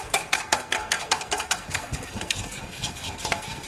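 Egg being beaten briskly in a stainless steel mixing bowl, the beater clicking rapidly against the metal at about five or six strokes a second, the bowl ringing faintly.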